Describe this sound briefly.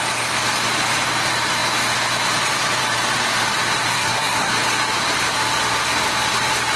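Bottling-line machinery running steadily: a rotary filling and capping machine and a slat conveyor carrying glass bottles.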